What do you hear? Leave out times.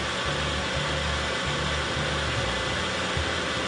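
Compact personal blender running steadily at one speed, blending milk, banana and blueberries into a smooth juice.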